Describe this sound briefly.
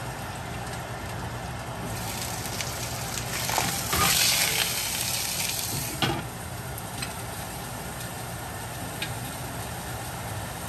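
A whole fish shallow-frying in oil in a lidded pan, browning its skin before braising: a steady sizzle with louder spells of spattering and a few sharp pops.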